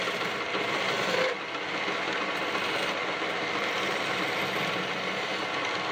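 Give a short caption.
Wood lathe running steadily while a hand-held turning tool cuts and scrapes a spinning wooden spindle, shaping beads into it: a continuous scraping over the machine's steady running.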